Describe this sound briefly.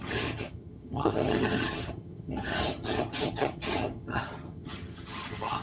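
Paper towel rubbing and wiping a metal Linkert carburettor float bowl in repeated short scraping strokes.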